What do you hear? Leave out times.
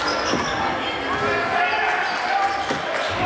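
Live game sound of a basketball game in a gymnasium: a ball bouncing on the hardwood court among many overlapping indistinct voices of players and spectators, echoing in the large hall.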